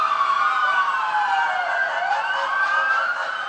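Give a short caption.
Several emergency-vehicle sirens wailing at once, their slowly rising and falling tones overlapping.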